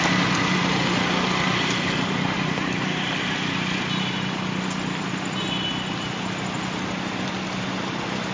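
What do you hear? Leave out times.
Steady outdoor background hum and hiss.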